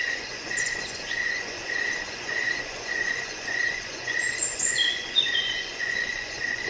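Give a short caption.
Forest ambience.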